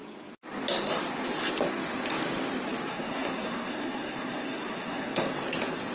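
Metal slotted spoon clinking and scraping against a steel pot as cooked biriyani rice is turned: a few sharp clinks, the loudest about a second in, over steady background noise.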